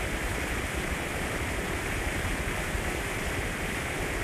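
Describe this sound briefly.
Fountain water pouring from a spout and splashing down, a steady rushing noise.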